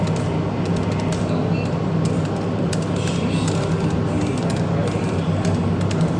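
Typing on a laptop keyboard: quick, irregular key clicks that keep going. Behind it sit a steady low hum and background café chatter.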